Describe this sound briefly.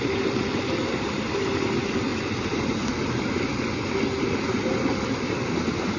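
Steady rush of water flowing along an irrigation channel, an even wash with no pauses.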